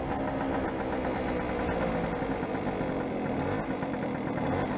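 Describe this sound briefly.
Lambretta SX200 scooter's single-cylinder two-stroke engine under way, its revs rising and falling.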